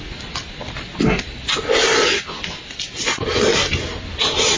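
Boiled crayfish shells clicking and crackling as one is picked off the plate and twisted apart by hand, with a few short breaths through the nose.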